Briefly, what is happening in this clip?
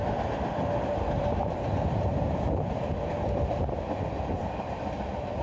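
Freight train rolling past, a steady rumble and clatter of its wheels on the rails.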